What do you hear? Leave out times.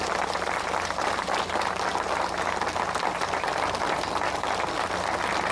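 Audience applauding steadily, a dense sustained clapping.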